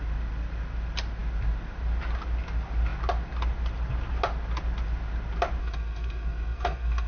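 Daisy PowerLine 901 multi-pump air rifle being pumped, its forend lever clicking at each stroke: a few faint clicks, then four sharper clicks a little over a second apart.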